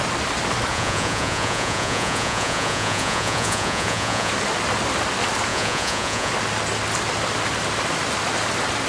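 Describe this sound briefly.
Steady rain falling: an even hiss with scattered drop ticks.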